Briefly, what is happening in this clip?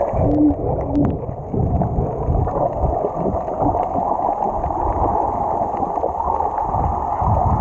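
Muffled underwater noise picked up by a camera moving through the water, a steady low rushing and sloshing. A few faint clicks are heard.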